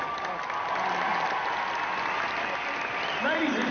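A large arena crowd applauding, a dense even clapping, with an announcer's voice over the public-address system coming in near the end.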